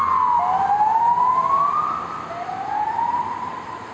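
Emergency vehicle sirens wailing, at least two at once, in slow rising and falling sweeps. They fade over the second half.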